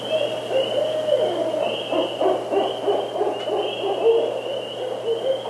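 Barred owl calling: a fast, irregular run of hoots, over a high chirp repeated about twice a second.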